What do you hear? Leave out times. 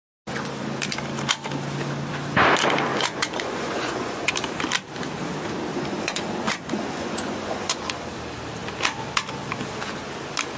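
Irregular sharp clicks and clacks of hard plastic and metal being handled: a hard gun case and the parts of a Colt AR-15 A2 rifle being unpacked.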